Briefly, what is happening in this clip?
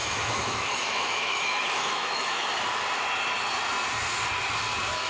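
Jet engine mounted on a show fire truck running steadily, blasting exhaust and flame at a burning car: a steady loud rush with a thin, high whine running through it.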